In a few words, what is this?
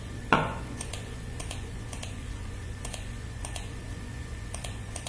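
computer mouse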